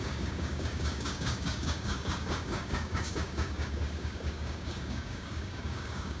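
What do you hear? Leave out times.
Freight train's loaded open-top hopper cars rolling past at a grade crossing.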